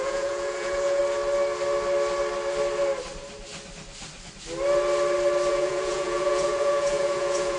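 Steam locomotive's chime whistle blowing two long blasts, each a chord of several tones that slides up slightly as it starts, with a hiss of steam underneath.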